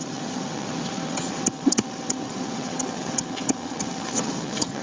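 Steady background hiss with a faint electrical hum, broken by a few short, faint clicks scattered through it.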